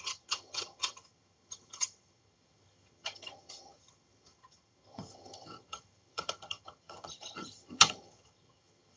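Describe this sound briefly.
A small Torx screwdriver turning screws out of a plastic vacuum housing: faint clicking and scraping in runs of quick ticks. A few sharper plastic clicks come as parts are handled.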